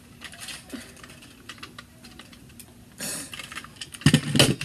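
Light plastic clicks and rattles of toy monster trucks being handled, as a boy works the pull mechanism that makes his truck change size. Near the end comes a burst of louder knocks and clatter.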